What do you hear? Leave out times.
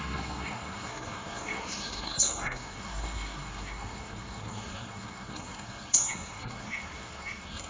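Wild birds calling.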